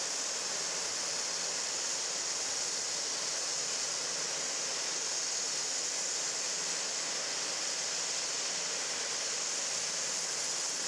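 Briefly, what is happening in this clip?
Eurocopter EC135 helicopter running on the ground with its turbines going and its rotor turning: a loud, steady high whine and rush of air that does not change.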